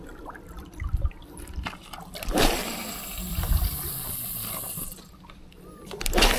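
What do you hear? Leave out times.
Seawater washing against breakwater rocks.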